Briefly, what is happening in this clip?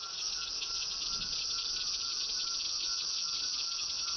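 Steady chorus of insects, a dense, rapidly pulsing high trill.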